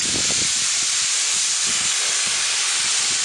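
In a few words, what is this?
steam locomotive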